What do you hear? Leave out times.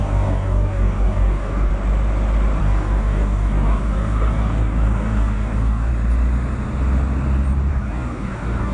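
Heavy earthmoving machinery's diesel engine running under load, a deep steady rumble.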